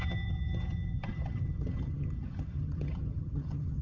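Footsteps with soft irregular knocks over a low rumble, while a bell-like chime rings and fades away over the first second or two.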